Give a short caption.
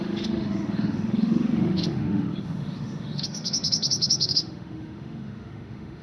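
Male minivet (mantenan) singing: quick series of high chirps and short buzzy trills, with single sharp notes spaced between them.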